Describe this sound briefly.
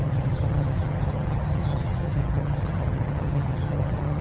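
Outdoor ambience: a steady low rumble under many faint, very high-pitched chirps.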